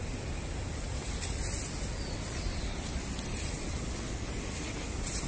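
Steady outdoor background noise: a low rumble with a faint high hiss, and no distinct events.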